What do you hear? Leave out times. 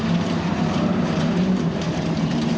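Several old saloon race cars running hard together, their engines revving up and down through the gears as the pack races past, with tyres skidding.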